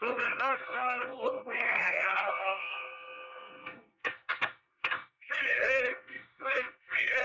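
Men singing loudly without accompaniment, one voice holding a long note for about two seconds, then short broken bursts of voice.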